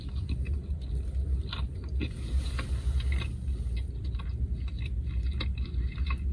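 A person chewing a mouthful of fried pie with liver filling: many soft, irregular mouth clicks over a low steady rumble.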